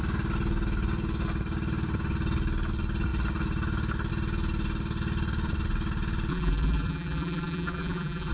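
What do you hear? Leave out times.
Engine of a motorized outrigger fishing boat (bangka) running steadily under way, loud and close.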